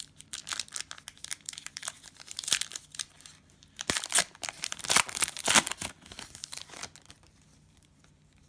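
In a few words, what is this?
plastic wrapper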